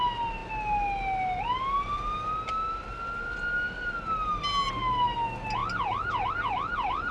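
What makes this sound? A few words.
siren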